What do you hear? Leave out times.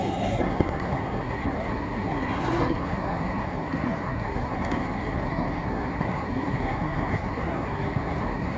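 Wind on the microphone with a distant engine humming steadily.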